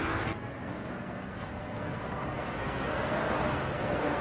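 Steady road traffic noise: engines and tyres of passing vehicles.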